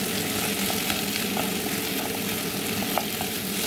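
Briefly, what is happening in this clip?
Onion, barley and diced vegetables sizzling in a pot while a wooden spoon stirs them, with scrapes and light knocks of the spoon against the pot.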